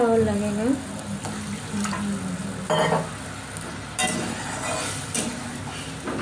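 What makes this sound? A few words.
sizzling water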